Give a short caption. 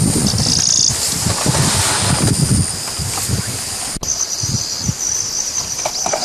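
African elephant feeding on grass close by: irregular low sounds as it pulls up and chews mouthfuls, over the steady high chirring of insects.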